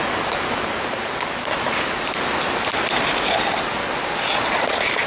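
Clear plastic parts bags being handled: faint crinkling with scattered small sharp clicks and taps.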